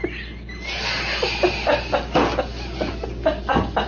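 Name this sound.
laughter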